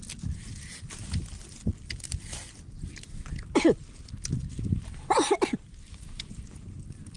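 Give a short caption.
Fingers tearing apart grilled frogs, with soft crackling and rustling.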